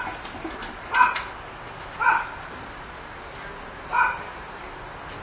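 A young puppy barking: four short, high-pitched barks roughly a second apart, the last after a longer pause.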